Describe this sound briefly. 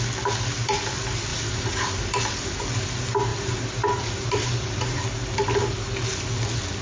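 A slotted wooden spatula stirring and scraping food frying in a non-stick pan, with irregular sharp taps of the spatula on the pan over a steady sizzle and a low hum.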